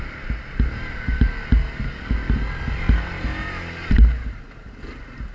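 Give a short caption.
Yamaha Grizzly ATV engine running as the quad rides over packed snow, its note rising and falling with the throttle.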